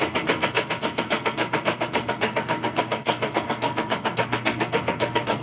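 The spin basket of a Zeny portable twin-tub washing machine spins wet sheets. Its motor hums while the machine knocks and rattles in a fast, even rhythm of several beats a second, dancing around as it shakes. This is a sign of a spinner that is off balance or not latched in properly.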